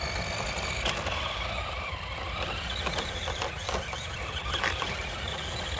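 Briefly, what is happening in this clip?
Revell Control Desert Rat 1:10 electric RC car driving, its motor whining up and down in pitch as it speeds up and slows. Wind rumbles on the microphone underneath.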